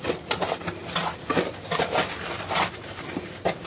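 A kitchen towel rustles, with light scattered taps against a stainless steel lunch box, as puris are wrapped in the cloth and packed into the box. The sounds are quiet.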